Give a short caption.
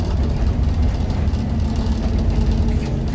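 Scania Omnicity double-decker bus with a five-cylinder Scania DC09 9-litre diesel and ZF Ecomat automatic gearbox, heard from inside the passenger saloon while under way: a steady low engine drone with a few sharp interior rattles and knocks.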